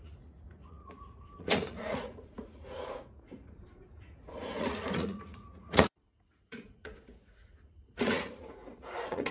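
Basket drawer of a Philips HD9255 air fryer being pulled open and handled: three spells of rasping plastic scraping with a sharp click in the middle, over a low steady hum.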